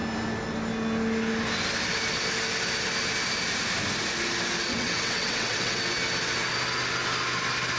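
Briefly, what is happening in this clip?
Injection moulding machines running.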